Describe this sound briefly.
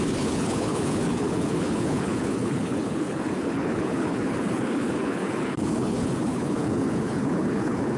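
Ocean surf breaking on a sandy beach: a continuous wash of waves.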